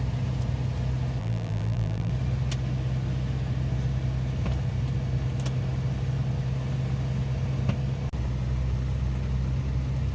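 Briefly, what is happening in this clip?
Suzuki SJ-series 4x4's engine and road noise heard from inside the cabin while driving.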